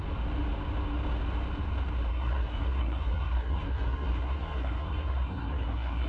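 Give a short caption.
Motorcycle running at a steady pace on the road: a constant, loud low rumble with a steady engine note.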